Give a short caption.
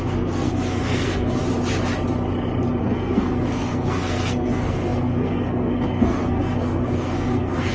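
A cloth wiping and scrubbing the inside of a kitchen drawer as it is washed out: several short rubbing strokes.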